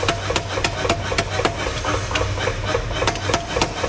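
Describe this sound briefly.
Power hammer pounding a red-hot steel blade on its anvil in a fast, even run of metallic blows, over a steady machine hum.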